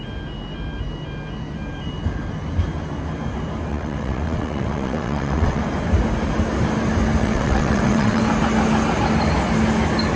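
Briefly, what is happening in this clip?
Hunter railcar, a two-car diesel railcar set, running past at close range.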